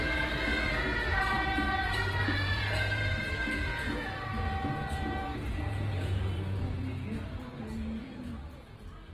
Shuntian Rd., 大甲區順天里 - temple fair
temple fair, Dajia Matsu Pilgrimage Procession, Fireworks and firecrackers
Dajia District, Taichung City, Taiwan